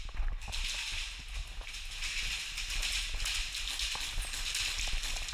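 Airsoft gunfire: a dense run of sharp ticks and snaps of shots and BBs striking plywood, over a steady hiss, with low thuds of running footsteps.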